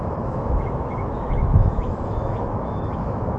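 Steady low outdoor rumble, like wind or distant traffic, with a few faint short bird chirps and a soft thump about one and a half seconds in.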